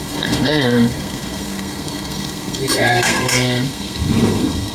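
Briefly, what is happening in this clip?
Vegetables sizzling in a hot cast-iron skillet while they are served out with tongs.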